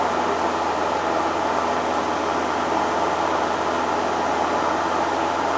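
Steady drone of a light aircraft's engine and propeller with the rush of air, heard inside the cabin in cruising flight.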